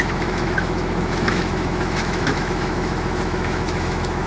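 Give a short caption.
Fishing boat's engine running steadily at an even pitch, with a few light knocks from gear on deck as the drift net is paid out.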